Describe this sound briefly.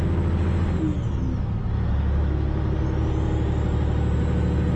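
Cab-over semi truck's diesel engine pulling hard through the gears, heard from inside the cab. The engine note and a high whine build up together.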